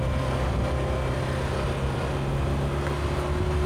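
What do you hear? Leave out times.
Yamaha scooter engine running steadily as it rides along at low speed.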